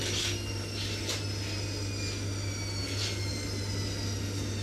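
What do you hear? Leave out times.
Washing machine's spin cycle winding down: the motor's whine falls slowly in pitch over a steady low hum, with a few sharp knocks.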